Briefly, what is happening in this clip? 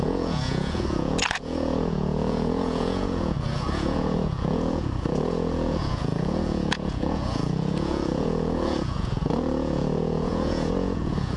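Off-road motorcycle engine running under load on a sandy trail, its pitch rising and falling as the throttle opens and closes, with a few sharp knocks now and then.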